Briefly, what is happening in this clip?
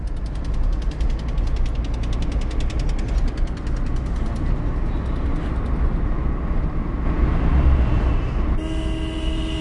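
Steady low rumble of a vehicle moving along the road, with horns honking.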